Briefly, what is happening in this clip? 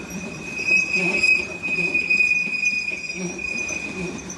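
Empty livestock train of flat wagons with aluminium cattle containers rolling past.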